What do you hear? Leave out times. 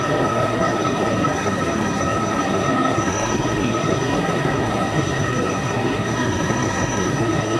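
Helicopter cabin noise in flight: a loud, steady drone of engine and rotor with several high, steady whining tones over it.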